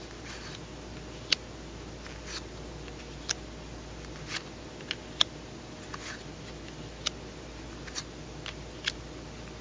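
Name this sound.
trading cards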